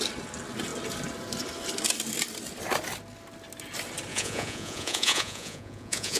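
A 450 mm hydraulic earth auger with rock teeth boring into clay and shale under a cut concrete slab. It makes irregular gritty crunching with sharp cracks of breaking rock over the steady hum of the machine driving it.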